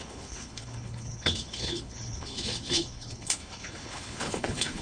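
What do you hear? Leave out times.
Scattered sharp knocks and clinks of a black iron wok being set down on the iron grate of a wood-fired mud stove and of firewood being handled.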